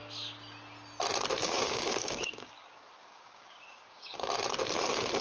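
A handful of small coloured gravel stones poured onto sand and onto a pile of stones, rattling for about a second and a half, twice. Faint bird chirps can be heard between the pours.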